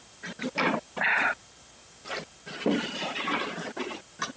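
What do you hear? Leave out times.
Irregular bursts of close microphone noise and muffled murmuring from people settling in before a talk, with gaps between them.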